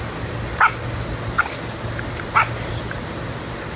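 Honey badgers snorting as they fight: three short, sharp calls about a second apart, over a steady low hum.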